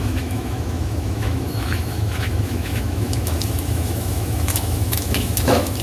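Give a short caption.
Cumin seeds crackling and ticking as they land in hot ghee and begin to fry, over a steady low hum.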